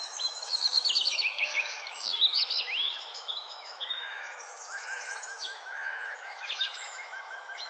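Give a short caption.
Chorus of small birds singing and calling: many overlapping chirps, trills and quick whistles.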